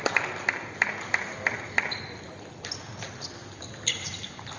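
Plastic table tennis ball bouncing: a run of light, evenly spaced ticks, about three a second, for the first two seconds, then a few scattered ticks.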